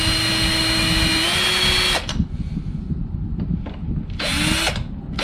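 Cordless drill with a step bit boring bolt holes in a mini bike frame's sheet-metal engine-mounting plate. It runs steadily for about two seconds, its pitch rising slightly just before it stops. After a pause it gives two short bursts near the end.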